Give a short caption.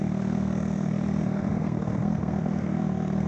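Small engine of the moving vehicle that carries the microphone, running steadily at a constant speed as an unbroken deep hum.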